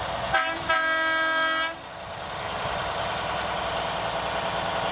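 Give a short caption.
Kenworth T2000 semi's diesel engine running steadily as the truck pulls its fifth-wheel trailer slowly past.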